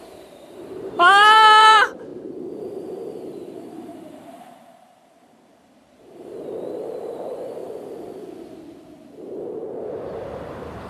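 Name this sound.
voice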